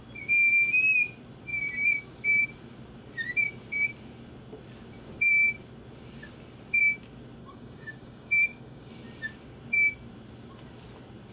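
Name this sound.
hand drill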